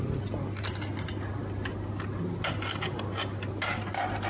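Small hard-plastic model-kit parts of Bandai Super Mini-Pla Jetman jets clicking and tapping as they are handled and moved on a table: scattered sharp clicks, with small clusters about two and a half seconds in and again near four seconds.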